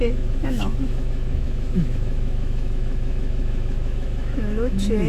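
Car engine running with a steady low hum, heard from inside the cabin.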